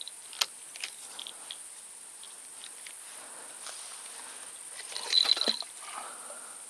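Insects chirring steadily in the grass, a thin high-pitched hiss, with a few sharp clicks and a short, louder rattle of ticks about five seconds in.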